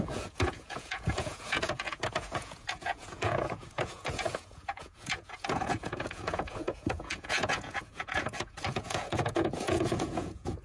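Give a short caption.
Rustling, scraping and quick irregular clicks of a gloved hand fumbling against the plastic glove box and dash trim while hooking up the glove box's retaining string.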